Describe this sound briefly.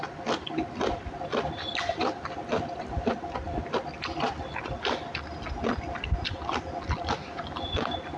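Close-miked chewing of raw leafy vegetable stems with tomato chili dip.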